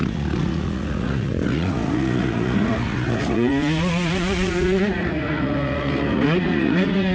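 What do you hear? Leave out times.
Two-stroke KTM 150 SX motocross bike engine ridden hard on the track, revs repeatedly climbing and dropping as the throttle opens and closes through corners and shifts.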